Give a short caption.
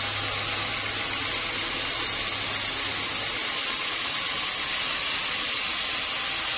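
Band sawmill blade sawing lengthwise through a dry teak log: a steady, even sawing noise that does not let up, over the low hum of the mill's drive.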